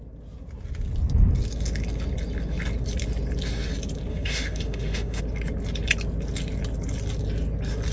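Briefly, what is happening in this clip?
Close-up mouth sounds of a person eating a bone-in garlic parmesan chicken wing: biting, chewing and wet smacking in quick irregular clicks.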